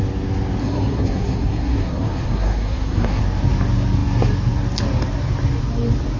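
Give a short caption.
A steady mechanical hum of a running machine, holding one pitch throughout, with a couple of faint sharp clicks.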